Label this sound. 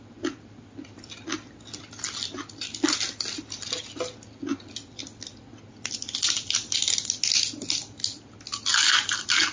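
chewing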